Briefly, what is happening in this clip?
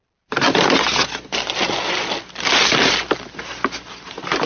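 Groceries being packed into shopping bags: the bags rustle and crinkle in irregular bursts as items go in, with short pauses between.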